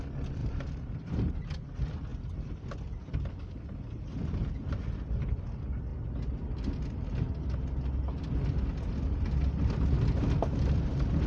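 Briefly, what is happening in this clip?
Car cabin noise while driving on a rough rural road.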